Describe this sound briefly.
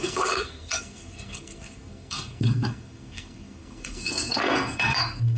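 Irregular metal-on-metal clinks, scrapes and knocks as a rusty antique lamp is taken apart by hand: a thumb screw worked loose and a screwdriver turning out screws from a corroded plate, with louder bursts of clatter now and then.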